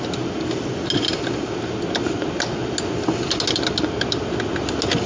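Light, irregular metallic clicks and clinks of a thin 14 mm wrench working a fuel-line fitting on a Bosch K-Jetronic fuel distributor, coming more often in the second half.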